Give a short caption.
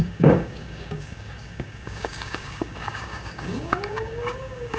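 A few sharp knocks and taps as a plastic jug and spatula are handled on the counter.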